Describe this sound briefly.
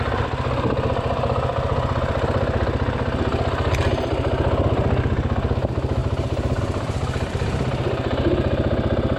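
2018 KTM 500 EXC-F single-cylinder four-stroke dirt bike engine running at low revs while ridden slowly.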